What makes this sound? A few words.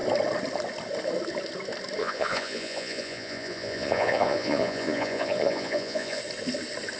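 scuba bubbles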